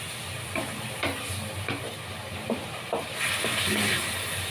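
Chicken pieces and chicken livers sizzling as they sauté in a steel wok, stirred with a wooden spatula that knocks and scrapes against the pan about seven times. The sizzle swells for about a second past the middle.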